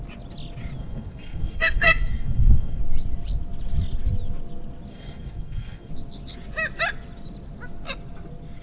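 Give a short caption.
A flock of parrots calling.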